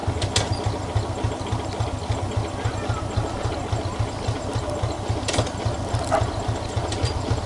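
An engine idling steadily, a fast, even low pulsing, with a few faint clicks over it.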